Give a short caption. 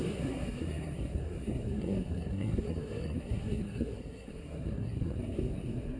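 Wind buffeting the camera microphone in flight under a paraglider: a rough, gusting low rumble that rises and falls.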